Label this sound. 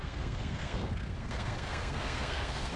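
wind noise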